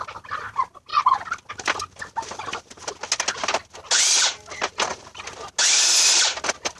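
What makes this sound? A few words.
miter saw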